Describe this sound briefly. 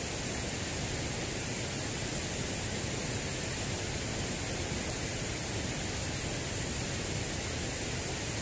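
Steady, unchanging rushing noise of flowing river water.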